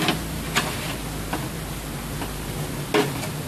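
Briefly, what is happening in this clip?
Sharp plastic clicks and lighter ticks as the keyboard's retaining latches on an Asus X51R laptop are pried loose with a screwdriver.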